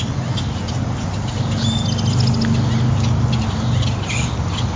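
Crows calling over a low steady hum: a quick run of short calls about two seconds in and a harsh caw near the end, as the flock mobs a heron holding one of them.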